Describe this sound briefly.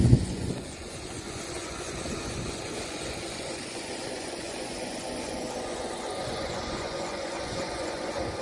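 Helicopter engine and rotor running, heard from inside the cabin.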